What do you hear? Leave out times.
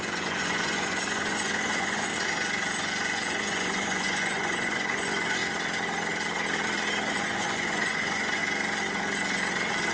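Borewell drilling rig drilling into rock: a loud, steady hammering rattle from the drill.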